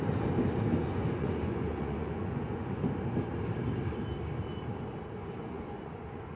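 CFR passenger coaches rolling past on the rails as an InterRegio train pulls out of the station, a steady rumble with a few louder knocks in the first half, fading as the last coach moves away.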